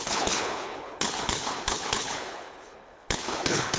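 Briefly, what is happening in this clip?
Handgun fire on a practical shooting course: quick strings of loud shots, often in close pairs, each ringing with echo.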